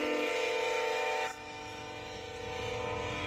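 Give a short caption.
Nathan K5HL five-chime air horn on a BNSF Tier 4 freight locomotive sounding two long blasts for the grade crossing, a loud steady chord, over a low rumble.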